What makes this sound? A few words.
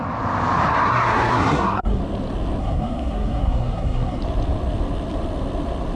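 wind noise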